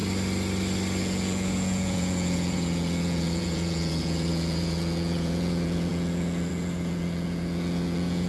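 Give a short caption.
A motor vehicle's engine running steadily while driving.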